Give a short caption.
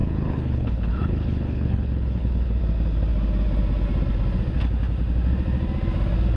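Suzuki V-Strom DL650's V-twin engine under way.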